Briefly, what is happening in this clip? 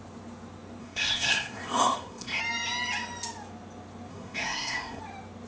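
Domestic cats in a standoff, one giving a series of drawn-out, wavering yowls, four or five in all, with short pauses between them, over a steady low hum.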